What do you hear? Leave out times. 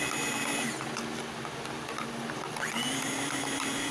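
A spoon clicks against a plastic cup while stirring a coffee mixture.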